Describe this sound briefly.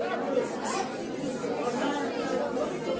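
A room full of people praying aloud all at once, many overlapping voices in a steady babble.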